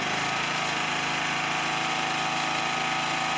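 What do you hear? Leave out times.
Old John Deere riding mower's engine being cold-started.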